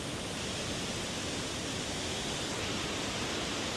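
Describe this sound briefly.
Waterfall: the steady, even rush of water falling over rock.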